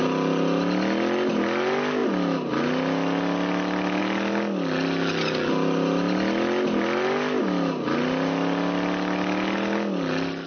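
Car engine held at high revs during a tire-smoking burnout, its pitch dipping sharply and climbing back every two seconds or so over a steady hiss, then fading out at the end.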